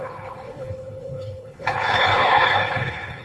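A long, audible exhale of breath that swells and fades over under two seconds, starting about one and a half seconds in, with softer breathing before it.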